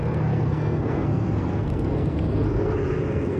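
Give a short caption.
A B-17 Flying Fortress with four Wright R-1820 Cyclone radial engines drones steadily in a low pass.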